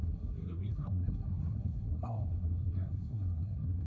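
Steady low rumble of a car driving, heard from inside the cabin, with faint voices over it.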